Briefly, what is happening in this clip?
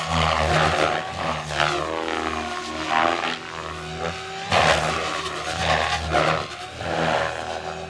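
Goblin 500 electric RC helicopter flying 3D aerobatics: the main rotor's whooshing chop and the drivetrain whine sweep up and down in pitch over and over, swelling and fading as the helicopter passes and changes direction.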